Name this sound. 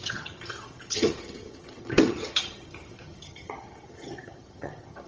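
swallowing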